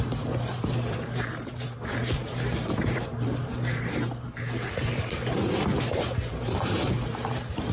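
Chef's knife chopping onion on a cutting board: irregular knife taps on the board, busier in the last few seconds, over a low steady hum.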